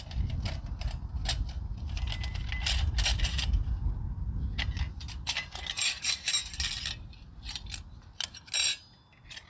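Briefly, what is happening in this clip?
Nested stainless-steel parts of a compact camping wood stove being handled, pulled apart and set down: a string of metal clinks, scrapes and light knocks, some ringing briefly.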